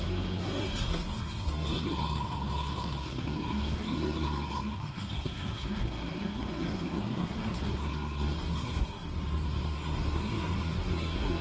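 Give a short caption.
Go-kart engine heard onboard, its revs rising and falling continuously as the kart laps.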